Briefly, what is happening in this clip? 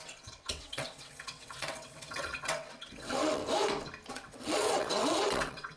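Kitchen faucet running a thin stream into a stainless steel sink basin.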